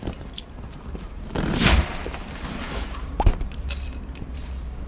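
Plastic LEGO bricks clattering and tumbling across a tabletop, with a loud rush of bricks about two seconds in and a sharp snap about a second and a half later.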